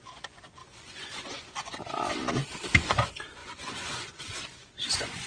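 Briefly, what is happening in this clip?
Paper towel rustling and crinkling softly in irregular bursts as hands unwrap it from around a small model.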